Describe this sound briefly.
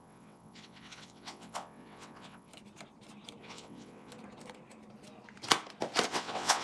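Small metallic clicks and ticks of a folding hex-key multi-tool and handlebar fittings being handled while the stem bolts are worked, scattered and irregular.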